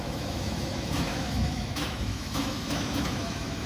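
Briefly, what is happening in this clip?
Continuous sand mixer running with a steady mechanical noise as it discharges silicate-bonded sand.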